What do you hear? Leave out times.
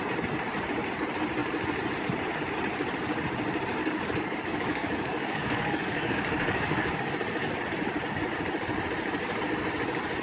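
Engine running steadily, driving a circular sawmill with its large blade spinning.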